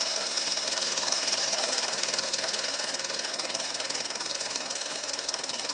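Film projector running: a steady, rapid mechanical clatter.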